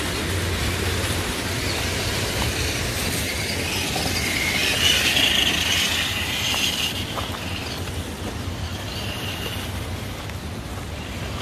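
Electric motor and drivetrain of a radio-controlled crawler truck whining as it drives, swelling louder about four and a half to six and a half seconds in, over a steady low rumble.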